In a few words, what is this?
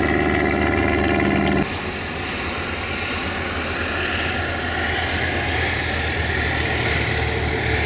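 light aircraft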